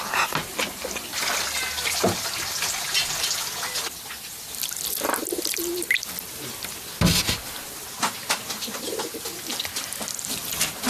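Eating sounds: chopsticks clicking against a ceramic bowl and plate, and broth poured over rice. There is a sharp knock a little past halfway, and doves cooing in the background.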